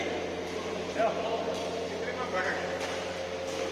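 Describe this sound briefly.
Badminton rackets striking shuttlecocks on nearby courts.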